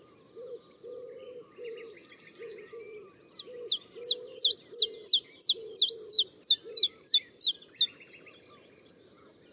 Wrabness Sound Safari
This is a 'sound safari' recorded at Wrabness Essex Wildlife Trust Nature Reserve, UK. The recording was made on the morning of 29/04/2022. This features some of the birds encountered, which are listed below with approximate timings:
00:00 Blackcap and Great Tit
01:28 Lesser Whitethroat
02:00 Common Whitethroat
02:46 Nightingale
03:42 Chiffchaff
04:52 Nightingale
07:07 Great Tit
The nightingales are different individuals heard at different locations.
Other species in the background include pheasant, green woodpecker, moorhen, wood pigeon and others.
Recorded with a parabolic mic and Zoom F6.
bird, birdsong, field-recording